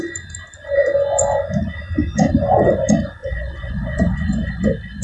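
Typing on a computer keyboard: a faint, irregular run of keystroke clicks, over a faint steady high-pitched whine.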